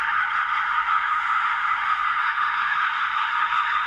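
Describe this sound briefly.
Sound decoder in an Atlas HO-scale GE U30C model diesel locomotive, playing a steady GE diesel engine rumble through the model's small onboard speaker as it runs along the track.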